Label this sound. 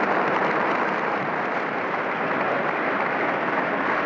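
applause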